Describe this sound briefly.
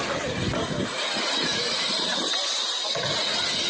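BMX bike rolling over a concrete skate bowl: tyres running on the concrete with the freewheel hub clicking as it coasts.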